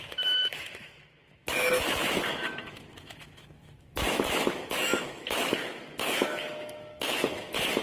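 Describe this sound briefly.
Pistol fired rapidly in fast strings of shots during a timed IPSC stage run, with short breaks between strings.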